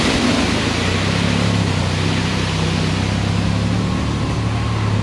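Water rushing over a small weir, with a car engine's steady hum coming up about a second in and running on under it.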